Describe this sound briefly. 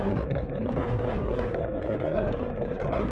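Motorcycle ridden at road speed: wind buffeting the mounted microphone, with the engine and tyres running underneath as a loud, steady rumble.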